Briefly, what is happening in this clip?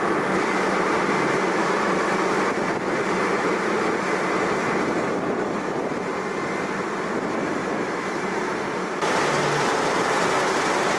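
New Holland 9.90 combine harvester running while harvesting wheat with its 13.6 m Draper header.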